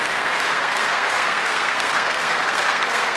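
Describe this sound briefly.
A large audience applauding steadily.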